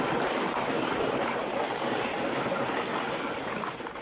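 Concrete mix poured from a bucket onto a hollow-block wall, a steady gritty rushing pour that tapers off near the end.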